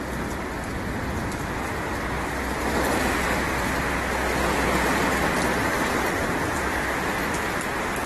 National Gallery, Bulawayo, Zimbabwe - Thunderstorm...
A mighty thunderstorm over Byo… I observe it from under an umbrella at the courtyard café of the National Gallery… having some trouble trying to save my recorder from the blast of the elements…
30 October 2013